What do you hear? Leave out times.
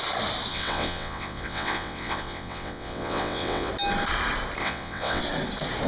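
Pointer mix dog at its metal food bowl, making a series of short, sudden noisy sounds.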